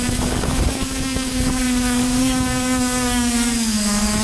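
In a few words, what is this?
drone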